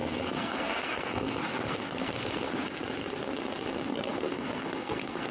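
Kerala temple-festival fireworks (vedikkettu) going off: a dense, continuous crackle of many small overlapping bursts and pops from aerial shells.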